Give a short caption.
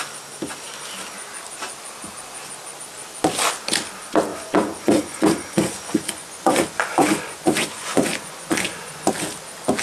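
A resin-wet brush stippling fiberglass tabbing onto a plywood panel.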